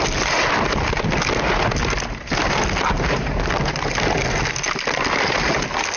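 Car crash heard from inside the cabin as a truck strikes the car: loud continuous crunching and rattling of metal and breaking glass, full of sharp impacts, with a short break about two seconds in.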